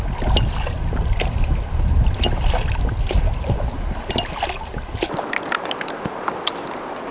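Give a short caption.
Inflatable rowing boat on the water: oar knocks and small splashes over wind rumbling on the microphone.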